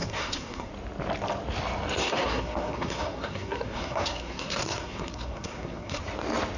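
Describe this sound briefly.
Close-up chewing and crunching of mouthfuls of panta bhat (water-soaked rice) eaten by hand, with wet rice squished and mixed by fingers in steel plates. Many small clicks and crackles, a few sharper ones.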